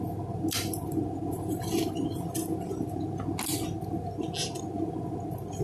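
Close-up eating sounds: crunchy hot cheese curls being bitten and chewed, with short sharp crackles about once a second, the loudest a little after three seconds in, over a faint steady hum.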